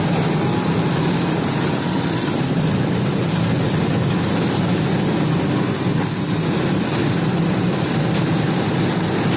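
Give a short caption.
Auto-rickshaw engine running steadily under way, a loud low drone mixed with road and wind noise, heard from inside the passenger compartment.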